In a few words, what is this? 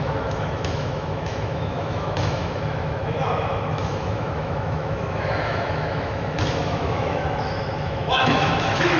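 dodgeball game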